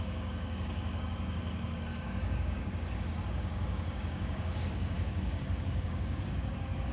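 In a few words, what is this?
train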